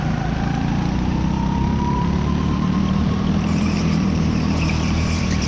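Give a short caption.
Indoor racing go-kart's small petrol engine running hard, heard close from the kart itself.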